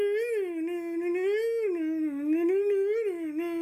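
A person humming one long unbroken line, the pitch sliding slowly up and down.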